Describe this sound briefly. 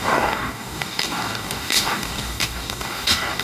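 Glossy chrome trading cards being slid off a hand-held stack one at a time.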